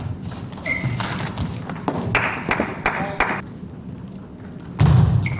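Table tennis rally: sharp clicks of the ball striking bats and table, four in quick succession midway. Short squeaks of shoes on the court floor and a heavy thud near the end.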